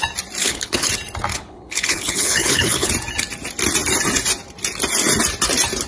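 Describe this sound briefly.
Aluminium foil crinkling and rustling as crispy hash brown rounds are tipped out of it, with light taps of the rounds dropping onto a plate.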